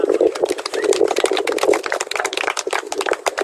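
A group of people clapping: dense, irregular claps, with a few voices mixed in.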